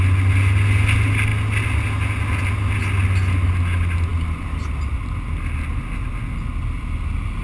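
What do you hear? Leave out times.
Suzuki Hayabusa motorcycle engine pulling away from a stop and accelerating.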